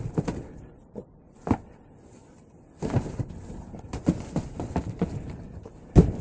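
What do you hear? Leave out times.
Hands and forearms striking and sliding against the arms of a homemade, duct-tape-wrapped Wing Chun dummy.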